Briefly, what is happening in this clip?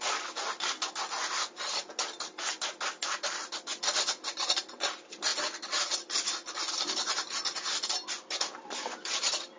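A hand trowel scraping and spreading a wet terrazzo mix of white stone chips across a floor, in quick, irregular repeated strokes.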